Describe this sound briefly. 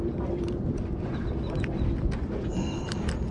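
Steady wind and water rumble on the open water, with scattered small clicks and knocks from hands unhooking a sheepshead and handling gear in a kayak.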